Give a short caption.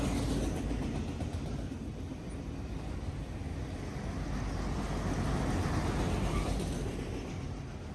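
Freight train's enclosed autorack cars rolling past at close range: a steady rumble of steel wheels on rail that swells and eases a few times as the cars go by.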